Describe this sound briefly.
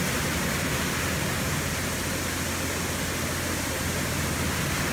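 Oasis XP touchless in-bay car wash spraying water over a vehicle: a steady hiss of spray.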